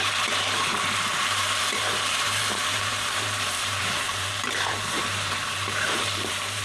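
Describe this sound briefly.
Crab and spice paste frying in an aluminium kadai with a steady sizzle.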